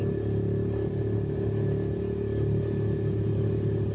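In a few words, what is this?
ATV engine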